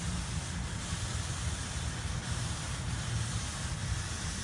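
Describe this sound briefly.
Ryko SoftGloss MAXX rollover car wash spraying water over a car: a steady hiss with a low rumble underneath.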